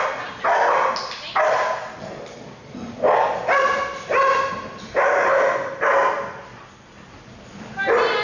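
Dogs barking repeatedly, a sharp bark about every second, with a lull of a second or two late on before the barking picks up again.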